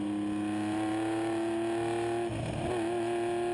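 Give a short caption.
Race car engine heard on board at racing speed, its pitch climbing steadily through each gear and falling sharply several times at gear changes and lifts off the throttle, over steady wind and road rush.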